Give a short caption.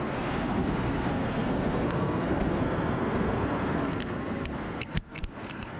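Ocean surf breaking and washing up the beach, mixed with wind on the microphone.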